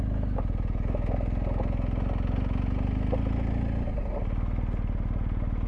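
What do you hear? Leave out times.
Motorcycle engine running steadily at road speed, with wind rushing over the microphone.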